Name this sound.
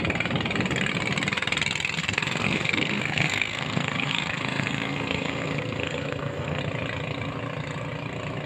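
boat engine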